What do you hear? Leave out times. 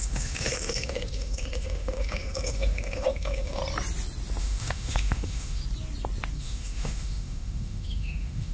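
Water poured between a stainless steel thermos and a small metal cup of soaked grain bait.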